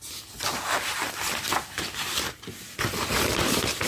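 Paper and plastic packaging rustling and crinkling as a cross-stitch kit's printed pattern sheet and wrapping are handled. It grows louder in the second half, with a few sharp crackles.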